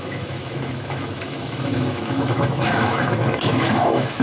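Hot water poured from a steel mug into a kadai of simmering curry, a steady gentle pour. From about three seconds in, a spatula stirs the thick curry and scrapes against the metal pan, with a few sharp scrapes near the end.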